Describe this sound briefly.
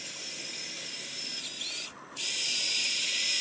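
Electric motors of a toy RC excavator whining high-pitched as it drives its tracks and swings its boom. The whine wavers in pitch and cuts off and restarts abruptly several times as the controls are worked.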